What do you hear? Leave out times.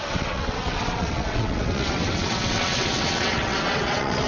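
Jet turbine of a radio-controlled Dassault Mirage 2000 model flying past, a continuous jet rush and whine.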